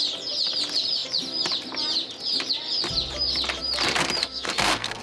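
A box of baby chicks peeping constantly: many high, falling cheeps overlapping. About four seconds in, paper rustles and crackles as a paper feed bag is pulled open.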